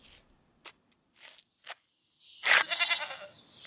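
A few light footsteps, then a sheep's bleat about two and a half seconds in: one quavering call, under a second long, standing for the ram caught in the briars.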